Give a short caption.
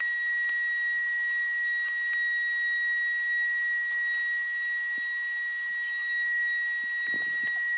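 Vacuum running steadily as it sucks wood shavings off the floor through a 100 mm corrugated aluminium duct into a homemade barrel cyclone: a steady motor whine with rushing air.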